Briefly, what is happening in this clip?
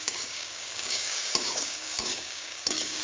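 Papaya and green pea bhujia sizzling as it fries in a pan, with a spatula stirring and scraping it against the pan over and over.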